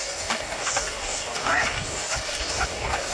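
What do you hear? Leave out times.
Many short high-pitched squeaks and chirps.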